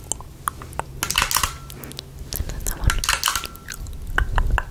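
Crisp clicking sounds made close to a microphone for ASMR, in about four short clusters separated by quieter gaps.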